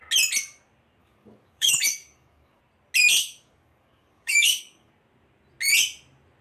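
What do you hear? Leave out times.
Fischer's lovebird giving loud, sharp, high-pitched calls.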